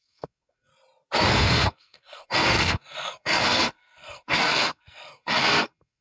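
A person blowing hard puffs of breath onto a CD's plastic just heated over a candle flame, five blows about a second apart, with fainter breaths drawn in between them.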